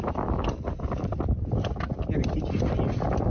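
Wind rumbling on the microphone, with a few light clicks and knocks partway through.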